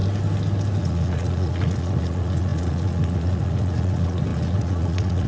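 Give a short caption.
Potatoes, onions and spice paste frying and sizzling steadily in a speckled nonstick frying pan over a gas burner, with a steady low hum underneath.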